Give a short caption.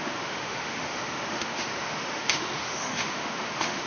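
A river flowing with a steady rush.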